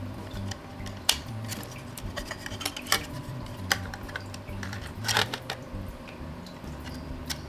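Kingston SSD being pushed onto its SATA connector by hand: a few sharp clicks and taps of the drive's casing and the plastic connector, a couple of seconds apart, with light handling noise between them.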